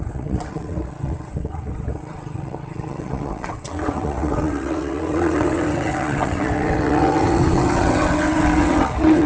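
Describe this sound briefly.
Motorcycle engine running on the move with wind rushing over the microphone.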